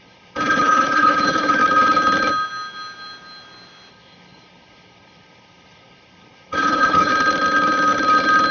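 Telephone bell ringing twice, each ring about two seconds long with a fast trill, about four seconds apart.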